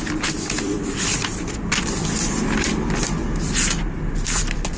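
Paper pages of a textbook being flipped and turned by hand: a quick, irregular string of papery rustles and flicks over a steady low hum.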